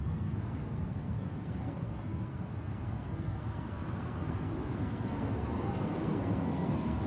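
A baby northern mockingbird calling: short, thin, high-pitched calls repeated about once or twice a second over a steady background noise.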